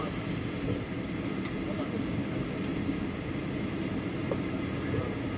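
Steady cabin noise of a Boeing 737-800 taxiing, its CFM56 engines at idle, a low even rumble with a faint steady hum, heard from inside the cabin.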